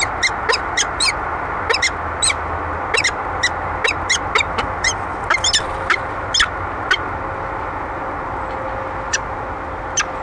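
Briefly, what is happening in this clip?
Peregrine falcon calling during courtship at the nest ledge.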